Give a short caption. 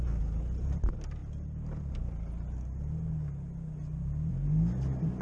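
UAZ 452-series van's engine running under load off-road, its revs rising and falling again and again as the throttle is worked over rough ground. A few sharp knocks come from the body on the bumps.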